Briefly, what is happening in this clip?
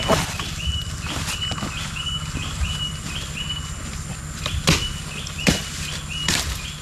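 Bolo (itak) blade, made from an old chainsaw guide bar, chopping brush.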